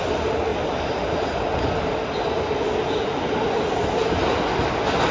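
R142 subway car running at speed through a tunnel, heard from inside the car: a steady rumble of wheels on rail with a faint steady tone running through it.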